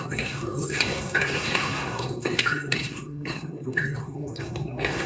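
A hand mixing raw chicken drumsticks in a wet spice marinade in a steel bowl: faint, irregular wet squelching.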